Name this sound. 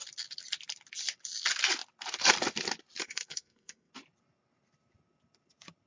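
foil wrapper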